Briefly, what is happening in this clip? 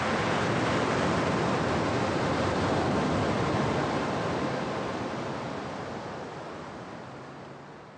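Sea waves washing onto a beach, a steady rush that rises and falls in slow swells.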